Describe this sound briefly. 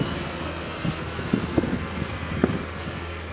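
Many songbirds singing together in a dense chorus of repeated high phrases and rapid trills.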